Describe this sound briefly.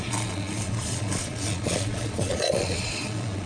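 Kitchen knife chopping steamed lemons into wedges on a plastic cutting board: irregular sharp knocks of the blade striking the board, a few of them louder, over a steady low hum.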